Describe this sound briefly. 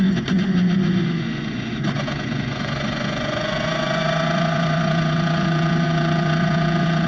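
Radical SR3 race car's motorcycle-derived four-cylinder engine driven hard on a hot lap.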